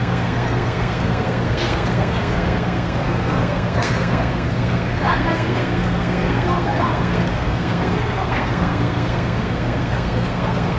very 1980s style mall with shops and community organizations
Alberta, Canada